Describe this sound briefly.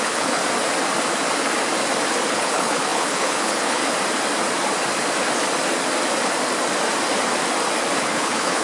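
Shallow mountain stream flowing over a stony bed and a small riffle: a steady rush of water.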